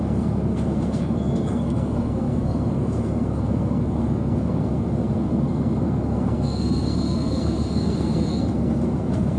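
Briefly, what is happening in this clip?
A KiHa 40 diesel railcar running on the line, heard from inside the cabin: a steady rumble of engine and wheels on the track.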